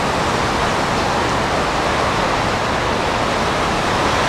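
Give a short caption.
Hurricane Katrina's hurricane-force wind and wind-driven rain blowing against the microphone as a dense, steady rush.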